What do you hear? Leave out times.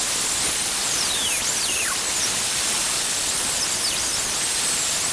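Random orbital sander running against a wooden knife handle, a steady loud hiss.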